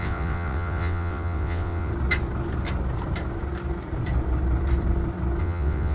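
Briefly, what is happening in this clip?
A vehicle travelling along a rough road: a steady, loud low rumble of engine and road noise, with scattered sharp rattling clicks throughout.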